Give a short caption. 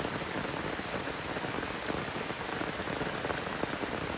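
Heavy rain falling steadily on a wet forest floor with puddles, an even, unbroken hiss of drops.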